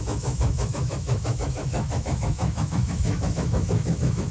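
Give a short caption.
Train carriage running.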